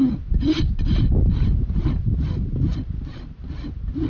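Farrier's hoof rasp filing a horse's hoof wall: about ten even rasping strokes, a little over two a second.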